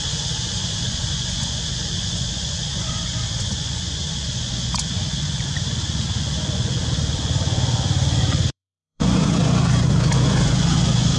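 A steady, high insect drone over a continuous low rumble. The sound cuts out completely for about half a second three quarters of the way through, and the rumble is louder after it.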